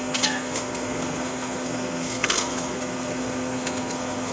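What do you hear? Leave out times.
A metal putty knife scraping and cutting excess cured spray foam away from around a PVC pipe set in concrete: a few short scrapes and crackles.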